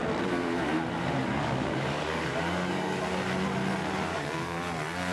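Several motocross motorcycles running on the track, their engines rising and falling in pitch as the riders accelerate and shift.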